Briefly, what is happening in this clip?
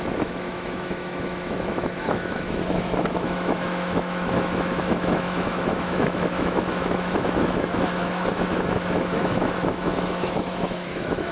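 Motorboat engine running at a steady speed while the boat is underway, with wind on the microphone and water rushing past the hull.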